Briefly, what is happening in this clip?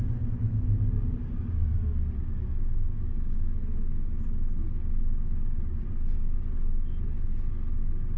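Scania OmniLink CK270UB city bus under way: its diesel engine's hum slowly rises and falls in pitch as the bus speeds up and slows, over a steady low road rumble.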